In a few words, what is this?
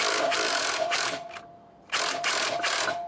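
cordless drill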